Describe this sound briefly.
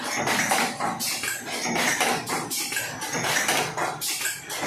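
Several paper cupcake liner making machines running at once, a fast, uneven clatter of repeated mechanical strikes as they press out paper cups.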